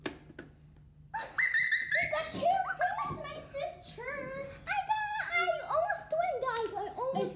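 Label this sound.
toy crank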